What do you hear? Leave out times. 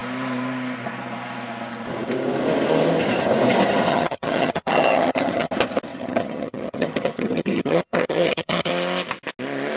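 Rally car engines at full stage speed, revving hard and changing up and down through the gears as the cars pass.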